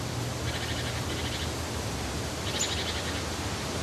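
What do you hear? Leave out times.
Forest ambience: a steady rushing hiss with a low hum underneath, and birds giving short, scattered chirps and calls throughout.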